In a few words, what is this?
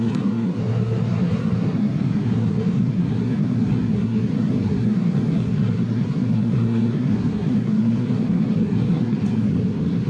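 car engine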